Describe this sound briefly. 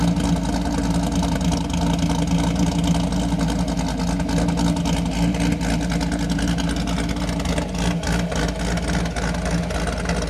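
2012 Camaro SS's 6.2-litre LS3 V8, with a Pat G Motion camshaft, 1 7/8-inch American Racing long-tube headers and a Solo Mach XL exhaust, idling steadily with no revving.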